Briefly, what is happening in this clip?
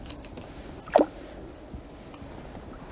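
Sharp metallic clicks and light clatter of a lure's hooks being worked free of a small pike's mouth by hand at a boat's side, over a faint steady background.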